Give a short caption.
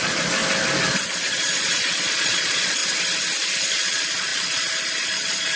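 Multi-head band resaw cutting a timber cant: continuous sawing noise with a steady high whine from the running band blades. The sound shifts in character a few times.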